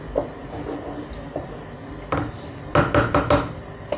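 Kitchenware knocking: a few faint knocks, then four sharp knocks in quick succession about three seconds in.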